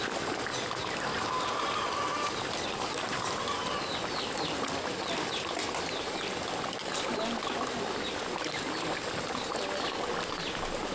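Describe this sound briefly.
Pot of vegetable soup bubbling at the boil while a metal ladle stirs it, with small clinks and scrapes of the ladle against the metal pot.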